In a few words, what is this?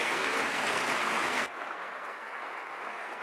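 applause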